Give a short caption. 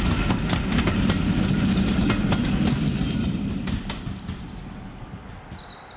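A2 class steam locomotive 'Blue Peter' and its rake of ex-Caledonian Sleeper coaches passing close by with a heavy rumble, the coach wheels clicking rapidly over the rail joints.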